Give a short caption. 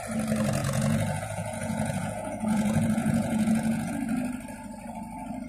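Kubota skid steer loader's newly replaced engine running under load, revving up and down in swells as the machine pushes rubble with its bucket.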